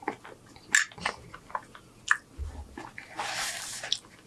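Close-miked chewing of hamburger steak, with a few sharp mouth clicks. About three and a half seconds in, a paper napkin rustles for under a second.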